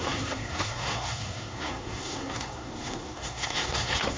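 Paper rustling and soft handling as the pages of a handmade paper junk journal are turned and lifted, with a few sharper paper flicks, the loudest near the end.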